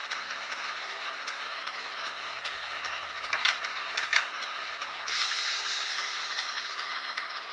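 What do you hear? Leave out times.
ESU LokSound V5 Nano sound decoder playing a Baldwin VO-1000 diesel switcher sound through an 8x12 mm sugar cube speaker as the N scale model runs: steady engine sound with hiss.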